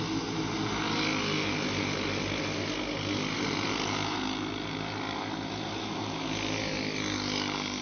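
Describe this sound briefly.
Racing engines of the race field running hard.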